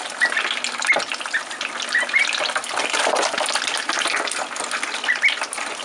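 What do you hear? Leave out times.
A brood of ducklings peeping constantly in short high chirps while they feed on greens, with frequent sharp clicks and taps from their bills.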